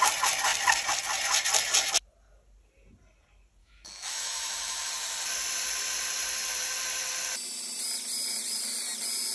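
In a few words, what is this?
drill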